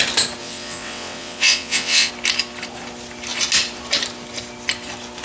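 Bolts, washers and metal shafts clinking and tapping as they are handled and fitted into a snowmobile rear skid rail: scattered sharp clicks, the loudest about two-thirds of the way through, over a faint steady hum.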